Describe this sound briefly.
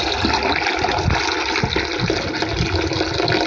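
Rice being washed by hand in a plastic basin of water: water sloshing and grains rubbing in several stretches.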